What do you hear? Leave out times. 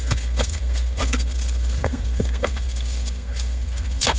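Irregular metallic clicks, clinks and knocks as valve springs, retainers and collets are taken off a classic Mini 1275 cylinder head with a valve spring compressor, and parts are set down on the bench. There are a dozen or so sharp clicks with gaps between them, over a faint steady low hum.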